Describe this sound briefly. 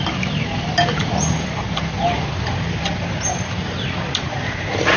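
Eating noodle soup.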